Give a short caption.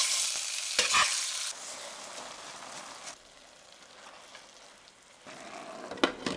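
Chicken breasts sizzling loudly in hot oil in a stainless steel pan, with a few clinks of a spoon against the pan.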